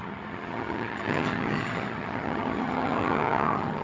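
Steady machinery noise of a self-service car wash bay, with a low, even hum.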